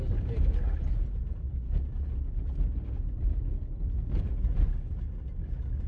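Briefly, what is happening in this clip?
Road noise heard inside a vehicle driving slowly over a rough gravel road: a steady low rumble of tyres on gravel and rock, broken by frequent small knocks and rattles as it goes over bumps and potholes.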